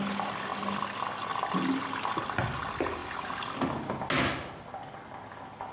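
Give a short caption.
Front-load washing machine filling: water rushes through the detergent dispenser drawer.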